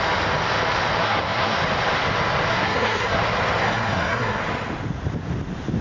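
Bulldozer engine running steadily at work on the sand, dropping away about four and a half seconds in, leaving gusts of wind buffeting the microphone.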